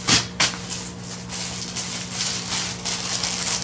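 A sharp knock about a third of a second in and a softer one just after, then faint rustling of plastic-bagged shirts being handled.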